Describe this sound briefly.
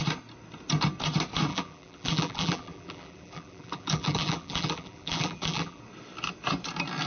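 Typewriter keys striking in quick bursts, separated by short pauses.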